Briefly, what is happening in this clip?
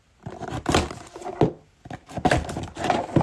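Trading-card packaging being handled and opened: irregular crinkling and rustling of a cardboard box and a foil booster-pack wrapper.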